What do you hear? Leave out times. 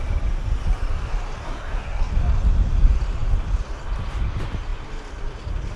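Street traffic with motorcycles and cars passing close by, and wind rumbling on the microphone in gusts.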